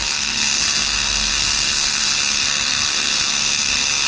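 Steady electrical hum with a high, even whine above it, unchanged throughout.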